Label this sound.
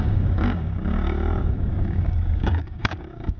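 engine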